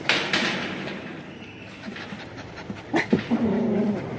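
Pomeranian panting close up, with a couple of sharp clicks and a short whine about three seconds in.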